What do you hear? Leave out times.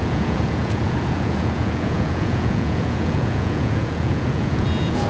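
Steady low rumble of idling fire-truck diesel engines, with a few hums that shift pitch now and then.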